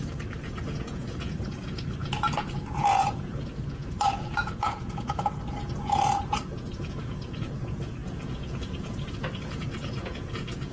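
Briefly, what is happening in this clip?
Metal spoon scraping and stirring inside an emptied tomato can, a long run of small clicks and scrapes as the last of the tomatoes is worked out.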